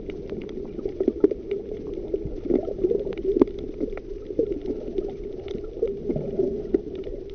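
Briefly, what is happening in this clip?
Muffled underwater water noise picked up by a camera under the surface while snorkelling: a steady dull rush and bubbling, with scattered sharp clicks throughout.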